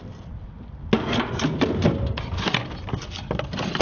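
Loose metal parts, a car jack and lug nuts, clinking and knocking as they are handled and moved about. There is a brief lull, then a run of rapid clinks starting about a second in.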